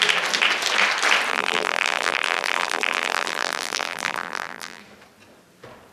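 Audience applauding, with one nearby pair of hands clapping sharply about three times a second above the rest. The applause thins out and dies away about five seconds in.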